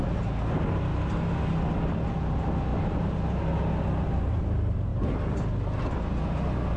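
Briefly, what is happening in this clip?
Side-by-side UTV driving along a dirt trail: its engine drones steadily, with scattered light knocks and rattles from the vehicle over the ground.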